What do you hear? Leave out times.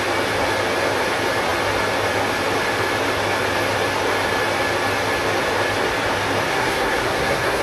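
Handheld hair dryer running steadily on wet hair: an even rush of air with a thin, steady whine on top.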